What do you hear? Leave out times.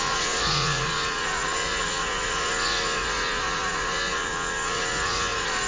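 Electric microneedling pen buzzing steadily as it is moved over the skin, its pitch wavering slightly.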